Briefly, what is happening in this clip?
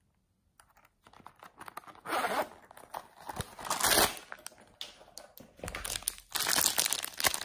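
Slime being squeezed and pressed by hand, with dense crinkly crackling.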